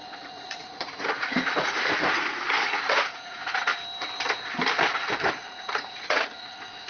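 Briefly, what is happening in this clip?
Motor-driven Dillon 1050 progressive reloading press cycling automatically: a continuous metallic clatter and rattle of the mechanism and feeders.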